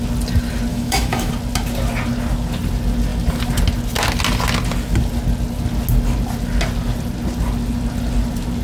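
Chicken and vegetables sizzling in a skillet, with a few sharp utensil clicks, the loudest about a half and three and a half seconds in, over a low steady hum.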